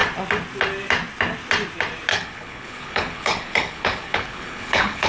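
Metal spatula chopping and breaking up ground beef as it browns in a skillet: sharp taps of the blade on the pan, about three a second, with a brief pause near the middle.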